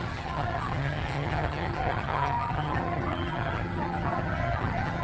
Wufu 4th Rd., Kaohsiung City - walking on the Road
walking on the Road, Various shops sound, Traffic Sound, Convenience Store
Binaural recordings